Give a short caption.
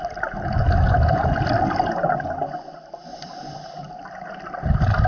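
Scuba regulator exhaust heard underwater.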